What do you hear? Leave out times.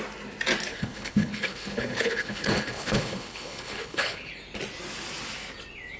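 Cardboard box and packaging being handled and opened on a table.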